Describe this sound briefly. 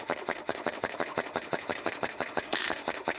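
Duclos fire-eater (flame-sucker) model engine running, with a fast, even rhythm of sharp ticks from its cycle as the flame is drawn into the cylinder.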